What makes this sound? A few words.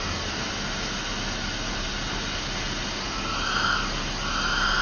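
hiss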